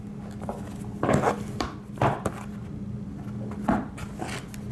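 Cardboard retail box being handled on a tabletop to open it: about five short knocks and taps, the loudest about one and a half seconds in, just past two seconds and near four seconds.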